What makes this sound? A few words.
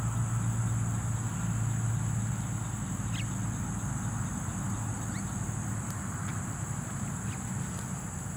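insects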